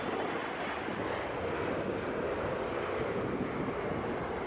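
Jet airliner's engines, a loud, steady rush of jet noise.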